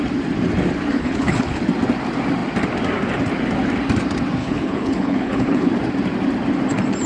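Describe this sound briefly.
Ride-on miniature railway train running along its track: a steady rumble with occasional clicks.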